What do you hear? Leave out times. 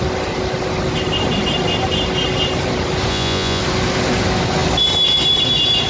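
Rain and road traffic on waterlogged streets: a steady wash of noise as vehicles drive through the water.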